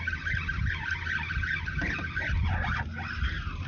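Spinning reel's drag buzzing in a fast run of pulses as a hooked fish, taken for a good snook, pulls line against it; it fades out about three seconds in. A few low knocks come through underneath.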